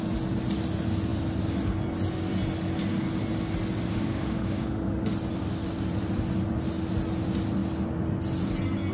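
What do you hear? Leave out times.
Compressed-air paint spray gun hissing steadily as paint is sprayed onto motorcycle panels.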